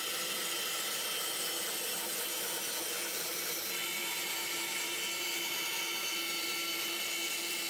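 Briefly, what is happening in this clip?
Irregular clicks and scraping as a bandsaw's tilting table is set to an angle.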